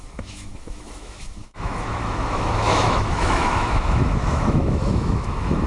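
Street ambience outdoors: wind buffeting the microphone over road traffic noise, a steady rumble and hiss. It starts abruptly about two seconds in, after a short stretch of quieter indoor room sound.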